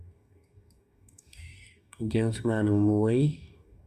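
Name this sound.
stylus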